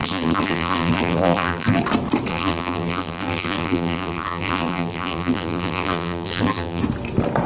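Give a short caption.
Close-miked eating: chewing a mouthful of chewy, spicy jjolmyeon noodles mixed with bean sprouts, cabbage and fried pork cutlet, a steady stream of small wet clicks, smacks and crunches.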